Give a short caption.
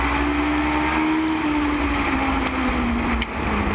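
Onboard sound of a Legends race car's Yamaha 1200 cc four-cylinder motorcycle engine at racing speed.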